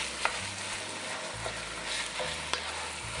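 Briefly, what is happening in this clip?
Ground pork sizzling as it sautés over the flame, stirred and broken up with a wooden spoon in an enameled cast-iron pot. The spoon knocks sharply against the pot a couple of times.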